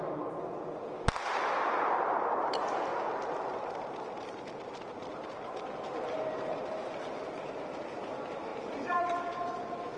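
Starting pistol fired once to start a 200 m sprint: a single sharp crack about a second in, echoing through the indoor arena, then steady hall noise.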